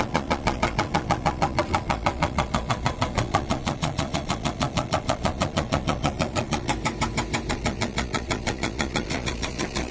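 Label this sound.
hydraulic breaker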